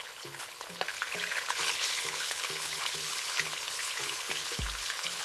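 Raw chicken cubes frying in hot oil in a wok, a dense crackling sizzle that grows louder about one and a half seconds in, with metal tongs turning the pieces. A short low thump about four and a half seconds in.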